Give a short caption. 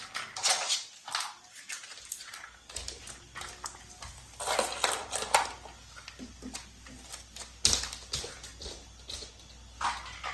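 Plastic toys knocking and clattering as they are picked up off a wooden floor and put away, in irregular clicks, taps and rustles.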